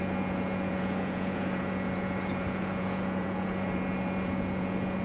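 Steady low mechanical hum with a constant tone, unchanging throughout.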